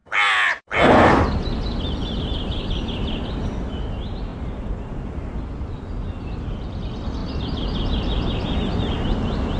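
Two quick whooshes, then a soft nature ambience of small birds chirping and trilling over a low, even hiss.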